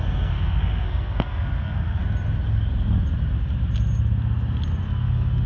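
Steady rumble of highway traffic, with a few light clinks between about one and a half and four and a half seconds in.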